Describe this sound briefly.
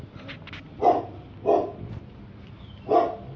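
A dog barking repeatedly: short runs of two to four quick barks.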